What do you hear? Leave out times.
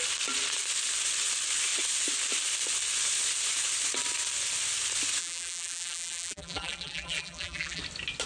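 Chopped chillies, garlic, lemongrass and kaffir lime leaves sizzling loudly in hot soybean oil in a wok, stirred with a metal ladle.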